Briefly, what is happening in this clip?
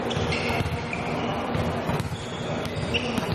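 Athletic shoes squeaking in short high chirps on a wooden gym floor, with a couple of sharp knocks, in a large echoing hall.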